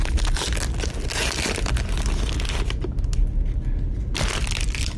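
Trading-card pack wrapper being torn open and crinkled: rustling bursts through the first two seconds, loudest about one and a half seconds in, then quieter, with another short burst near the end.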